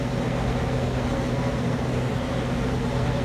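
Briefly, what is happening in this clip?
Spirit box radio scanner sweeping, giving a steady static hiss with a low hum under it.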